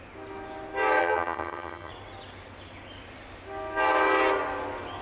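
Distant train horn sounding two blasts about three seconds apart, each a multi-note chord that swells up and then fades.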